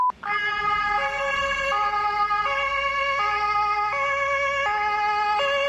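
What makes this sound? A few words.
siren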